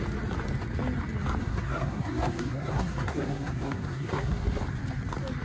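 Footsteps and small handling knocks picked up by a handheld phone while walking through a store, with faint background voices.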